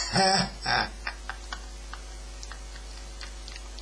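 A person laughing in a few loud bursts, followed by a run of light, quick clicks, about three or four a second.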